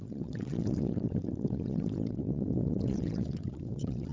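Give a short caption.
Wind rumbling unevenly on the microphone, with faint splashes and drips of water as a fishing net is hauled in by hand through shallow river water.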